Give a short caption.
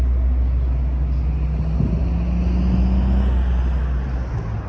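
Motor traffic passing close by.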